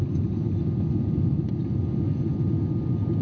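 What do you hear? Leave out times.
Steady cabin noise inside a Boeing 777-300ER on approach to landing: a deep, even rush of airflow and its GE90 engines, with a thin steady whine above it and a few faint ticks.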